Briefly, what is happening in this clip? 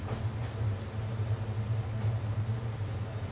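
Steady low rumble of the gas burner under a large pot of stir-fried spaghetti, with scattered small pops and crackles from the food cooking in it.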